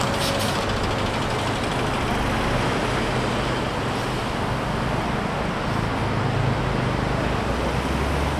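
Busy city street traffic: a steady hum of engines and tyres, with a low engine drone growing louder near the end.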